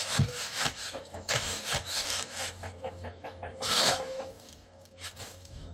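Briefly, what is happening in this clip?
Irregular knocks and short scraping or rustling noises, with a faint low steady hum underneath.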